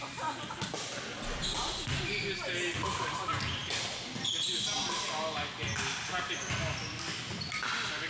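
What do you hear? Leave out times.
Volleyballs being hit and bouncing on a hardwood gym floor at an irregular pace, with short high-pitched squeaks and background voices, echoing in a large sports hall.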